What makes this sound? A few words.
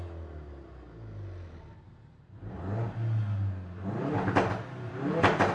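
car engine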